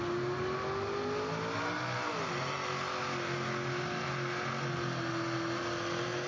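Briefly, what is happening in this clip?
Modified Chevrolet S-10 pulling truck's engine at full throttle, hauling a weight-transfer sled.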